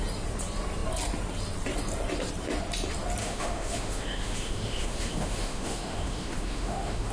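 Eating sounds: wet chewing and lip smacks, and fingers mixing rice and curry on steel plates, heard as irregular small clicks.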